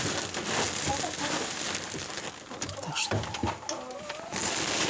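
Woven plastic feed sack rustling and crinkling as it is handled, with a sharp click about three seconds in.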